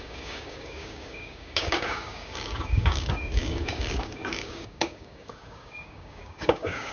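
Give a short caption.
Socket ratchet clicking in short irregular runs, with a few louder metal knocks, as the nuts of a rusty exhaust manifold are worked loose.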